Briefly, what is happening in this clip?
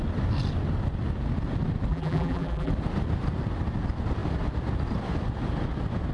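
Continuous wind buffeting on the microphone over a motorcycle engine running at steady road speed, making a loud, unbroken low rumble.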